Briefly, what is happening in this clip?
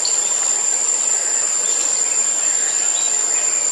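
A steady, high-pitched insect drone that holds one unbroken tone.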